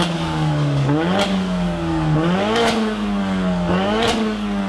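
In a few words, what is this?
car engine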